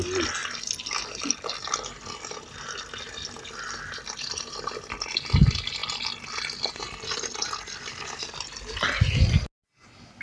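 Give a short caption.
Thin stream of water trickling and dripping from an outdoor tap onto a hand and the ground, with scattered knocks.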